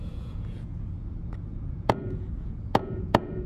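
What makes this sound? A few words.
sanding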